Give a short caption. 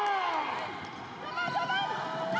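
A basketball bouncing on a hardwood gym floor during play, with sharp knocks from the ball, short squeaks from sneakers and voices calling across the echoing gym.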